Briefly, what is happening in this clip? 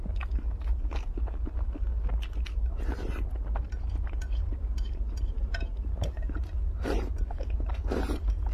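Close-miked eating sounds: noodles slurped and chewed, with chopsticks clicking against the bowl in many short, irregular strokes, over a steady low hum.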